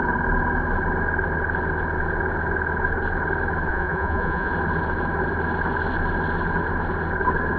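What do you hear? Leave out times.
Motorcycle engine and wind noise heard from a camera mounted on the bike, a steady drone at an even cruising speed.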